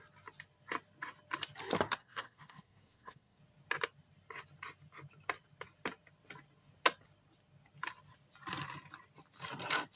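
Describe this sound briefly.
Irregular small metallic clicks and taps, with a few short scraping rubs, as copper wire is handled and a screwdriver works the brass terminal screws of a switch-and-socket wiring board.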